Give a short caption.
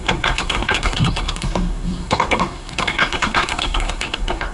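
Typing on a mechanical keyboard fitted with lubed Healios silent linear switches (63.5 g) in an aluminium 60% case with an aluminium plate and GMK keycaps.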